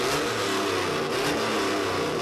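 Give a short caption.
Vehicle engine revving hard and repeatedly, loud and continuous, with the pitch rising and falling.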